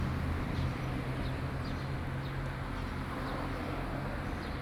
永鎮廟, 壯圍鄉永鎮村 - In front of the temple
In front of the temple, Birdsong sound, Small village, Traffic Sound
Sony PCM D50+ Soundman OKM II